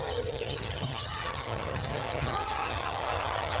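A basketball dribbled on a hardwood court, a few low bounces, over a steady arena crowd murmur with faint distant voices.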